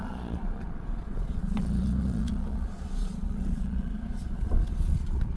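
Car running and rolling along the road, a steady low engine and tyre rumble heard from inside the cabin, with a short knock about four and a half seconds in.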